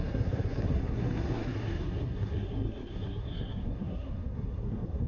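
Motorcycle engine running at low street speed with road and wind rumble on a chest-mounted microphone, steady throughout. A few short high beeps sound between about one and a half and three and a half seconds in.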